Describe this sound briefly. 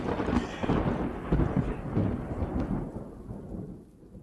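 Rough rumbling and rustling of the camera's microphone being handled and rubbed against fabric.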